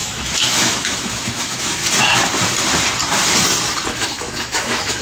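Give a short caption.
Close, wet slurping and chewing of strips of spicy beef tripe.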